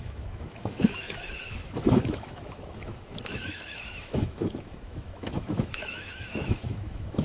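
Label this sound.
water splashing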